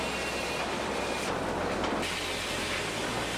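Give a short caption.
Large circular sawmill saw cutting lengthwise through a log as the log carriage runs along its rails: a steady, dense machine noise.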